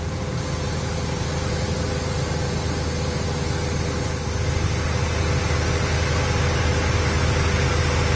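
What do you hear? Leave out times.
Firewood processor running.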